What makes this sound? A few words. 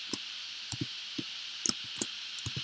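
computer keyboard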